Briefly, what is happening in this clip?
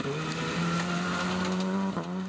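Opel Adam rally car's engine revving hard, its pitch climbing through the gears and dropping on lift-off and downshifts again and again.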